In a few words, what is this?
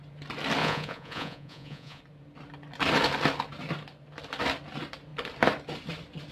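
plastic bag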